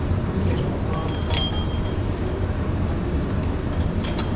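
Gym ambience: a steady low hum with sharp metal clinks of weights, one about one and a half seconds in and a pair near the end.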